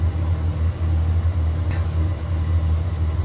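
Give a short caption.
Steady low rumble of a car engine idling.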